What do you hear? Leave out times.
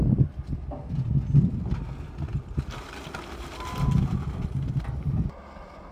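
Landfill heavy equipment, a steel-wheeled trash compactor and a tipping garbage truck, running with a loud, uneven rumble and scattered knocks.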